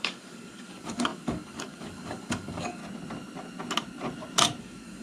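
Scattered light metallic clicks and taps as small screws are worked loose by hand on the side of a kerosene heater and its sheet-metal parts are handled. The sharpest click comes a little past halfway.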